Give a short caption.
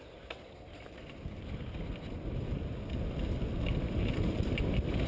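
Mountain bike ridden over a dirt and grass cross-country track, heard from the bike itself: tyre rumble and drivetrain and frame rattle.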